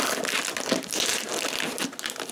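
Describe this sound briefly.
A cardboard box wrapped in clear plastic packing tape being handled and pulled open: irregular crinkling, rustling and scraping of tape and cardboard.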